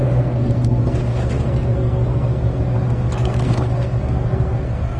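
A hooked largemouth-type bass splashing and thrashing at the surface beside a kayak, in a few short splashes, over a steady low hum.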